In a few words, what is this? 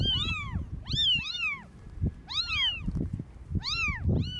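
kitten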